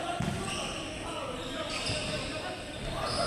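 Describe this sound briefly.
Basketball bouncing repeatedly on a hardwood gym floor during play, echoing in a large hall, with short high-pitched squeaks from players' shoes on the court.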